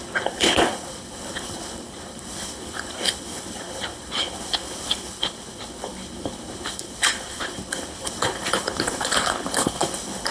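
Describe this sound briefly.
Cat biting and licking a fabric pillow toy: faint scattered clicks and small crinkles.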